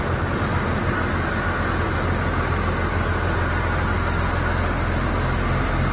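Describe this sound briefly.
2011 New Holland T7030 tractor's six-cylinder diesel engine idling steadily.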